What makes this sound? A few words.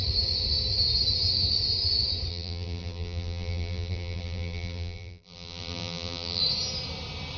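train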